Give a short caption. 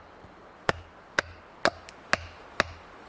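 Wood being chopped with an axe.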